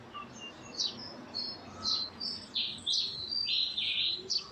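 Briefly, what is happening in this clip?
Small birds chirping.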